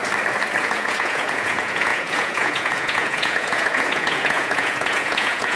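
Audience applauding, a dense steady clapping that holds at an even level throughout.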